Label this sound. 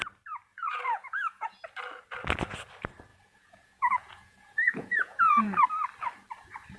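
puppy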